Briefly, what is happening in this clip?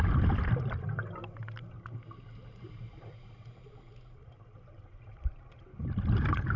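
Scuba diver breathing through a regulator underwater.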